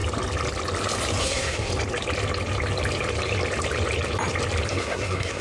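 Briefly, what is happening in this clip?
Spiced tomato-and-yogurt masala gravy simmering in a steel pot, a steady bubbling sizzle.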